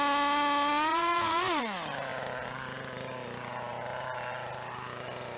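Engine held at high revs, then throttled back to a steady idle about two seconds in.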